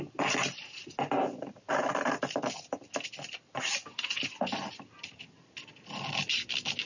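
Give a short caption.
Scissors cutting paper in a run of short, crisp snips.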